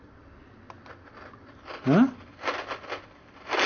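Ghost box (spirit box) radio sweeping the FM band, putting out short bursts of static through its noise filter as its volume is slowly raised during calibration. There are two bursts in the second half, the louder one near the end.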